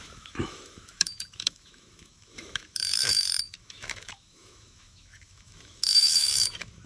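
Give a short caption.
Fishing reel being cranked in three short bursts, a whirring, ratcheting buzz with a high whine in it, after a few sharp clicks from the reel.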